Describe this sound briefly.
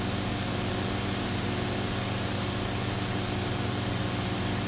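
Low, steady hiss and hum with no other sound in it: the recording's own noise floor, with no announcer, crowd or hooves standing out.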